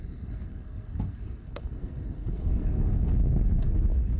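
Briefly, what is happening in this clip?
Cricket net practice.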